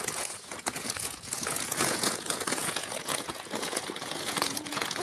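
Continuous crinkling and rustling close to the phone's microphone, dense with small crackles, as the phone is handled and moved about.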